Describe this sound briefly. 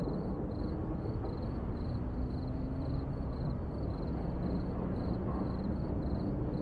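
Night-time outdoor ambience.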